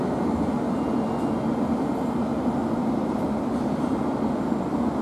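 JR Kyushu 783 series electric train pulling out of the station and drawing away, a steady running noise of wheels on rail with most of its weight low down.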